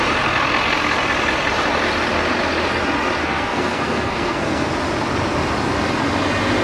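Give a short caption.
Busy city street traffic: a steady din of engines and tyres.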